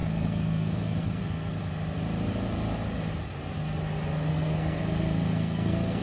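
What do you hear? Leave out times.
Diesel pickup truck engine running hard under load as it pulls a weight-transfer sled.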